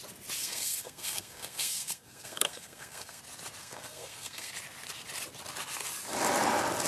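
Dry paper towel rustling and rubbing faintly as it wipes a microscope's housing dry of leftover water, with a louder rub lasting about a second near the end.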